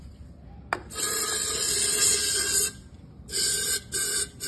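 WD-40 aerosol can spraying lubricant through its straw into a gate motor's gear housing. A click about a second in, then one long hiss of about two seconds, then three short bursts near the end.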